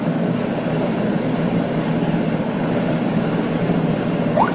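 Steady background noise with a low hum, like room tone from a fan or traffic; a brief faint rising tone sounds near the end.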